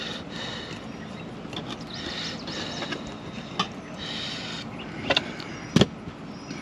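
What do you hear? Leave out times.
A knife trimming redfish fillets on a table: repeated short scraping strokes, with a few sharp knocks scattered through.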